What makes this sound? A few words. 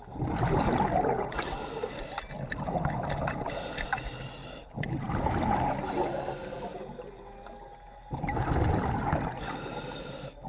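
water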